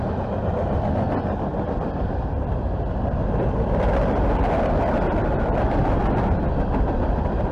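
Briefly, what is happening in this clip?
Freight cars of a passing Norfolk Southern mixed freight train (covered hoppers, tank cars and lumber-loaded centerbeam flatcars) rolling by close at speed.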